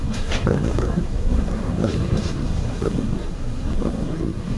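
A domestic cat purring steadily, a low continuous rumble, with a rustle of a cloth sheet being tugged near the end.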